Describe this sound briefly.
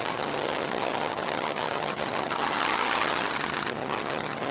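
Wind blowing across a phone's microphone, with ocean surf behind it.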